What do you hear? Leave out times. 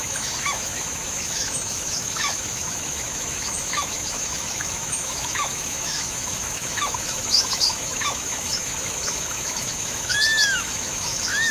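Outdoor wildlife ambience: a steady high buzz.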